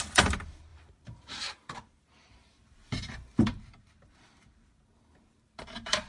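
Handling noise: short bursts of rubbing and knocking close to the microphone, a second or two apart, the loudest at the start and again near the end.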